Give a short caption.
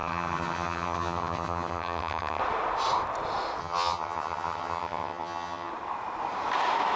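Ice hockey play heard from on the ice: a steady scrape of skates, with scattered sharp clacks of sticks and puck and a few thuds.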